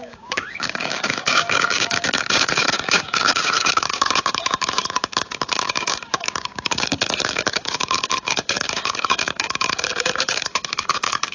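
Dense, rapid crackling and clicking from a plastic marker and fingers worked right against the phone's microphone, ASMR-style. A wavering high tone runs through it.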